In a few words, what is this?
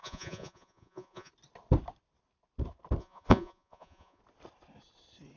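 boat deck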